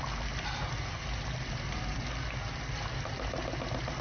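Thick coconut milk poured from a carton into a pot of chicken simmering in gravy, over a steady hiss. A short run of light ticks comes a little after three seconds in.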